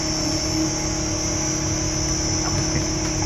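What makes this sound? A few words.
hum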